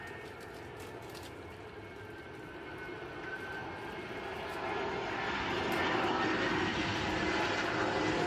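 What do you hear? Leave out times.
Airbus A320-216's twin CFM56 turbofan engines on landing approach.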